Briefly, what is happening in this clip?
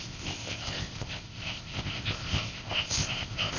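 Pit bull panting in a run of short breathy puffs, with footsteps crunching through dry grass and fallen leaves.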